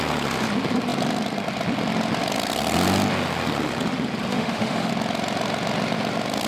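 2,500-cubic-inch Packard V12 PT boat engine idling through its row of open side exhaust pipes. The note swells briefly about two and a half seconds in and again near the end.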